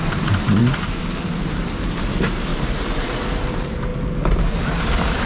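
Car towing a trailer, engine and tyre noise heard from inside the cabin as a steady rumble and hiss, with a few light knocks.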